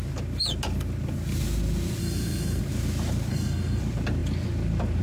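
Car engine idling steadily, heard from inside the cabin as a low rumble, with a few scattered light taps and a brief high falling squeak about half a second in.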